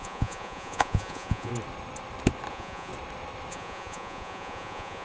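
A few light knocks and clicks, about five in the first two seconds and the loudest about two and a half seconds in, over a steady background hum; after that only the hum.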